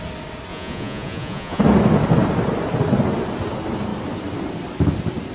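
A sudden loud clap of thunder a little under two seconds in, rumbling as it slowly fades, with a second shorter clap about five seconds in, over steady rain. The sound cuts off abruptly just before the end.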